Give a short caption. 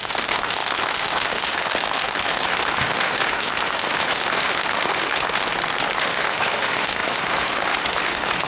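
Large audience applauding.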